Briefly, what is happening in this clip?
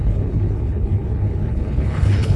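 VW California camper van driving up a mountain road, heard from inside the cab: a steady low rumble of engine and tyres.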